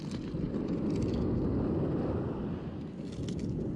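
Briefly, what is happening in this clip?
Surf breaking and washing up a sand beach, its level swelling and ebbing, with wind buffeting the microphone.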